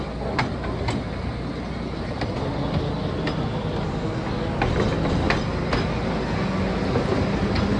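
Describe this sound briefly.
Electric narrow-gauge double-deck tramcar of the Seaton Tramway running steadily along the track, with sharp clicks as the wheels pass over rail joints and points. Heard from the open top deck, with wind on the microphone.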